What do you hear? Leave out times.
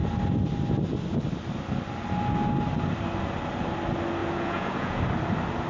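Doosan log loader at work: its diesel engine and hydraulics run with a steady whine.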